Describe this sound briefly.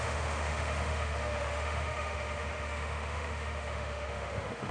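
Desta forklift's engine running as it is driven, the pitch rising and falling with the throttle.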